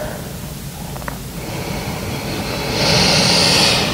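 A person's slow, deep breath, a soft hiss that swells about two seconds in and fades just before the end.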